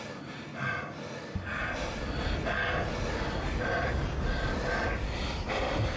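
A young man breathing hard in quick, gasping breaths, as if out of breath. A low background rumble comes in about a second in, and a louder gasp or voice sound comes near the end.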